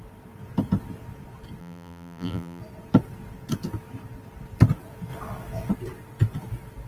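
Scattered, unevenly spaced clicks of a computer keyboard and mouse during coding, about ten over seven seconds.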